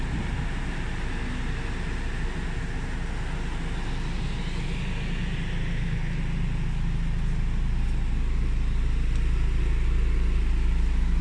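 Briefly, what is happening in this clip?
Lotus Elise S2's four-cylinder engine idling steadily, heard at its exhaust.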